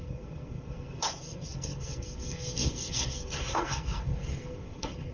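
Kitchen knife cutting a lemon on a plastic cutting board: a quick run of scraping strokes, with sharp knocks of the blade on the board, the loudest about three and a half seconds in.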